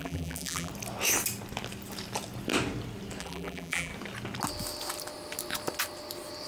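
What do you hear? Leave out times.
Close-miked biting and chewing of a bone-in chicken piece, with irregular sharp clicks.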